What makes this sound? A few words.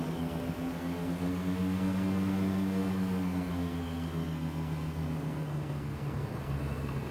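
airboat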